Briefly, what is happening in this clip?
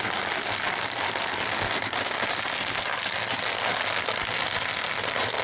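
Strings of firecrackers going off in a dense, continuous crackle of rapid bangs.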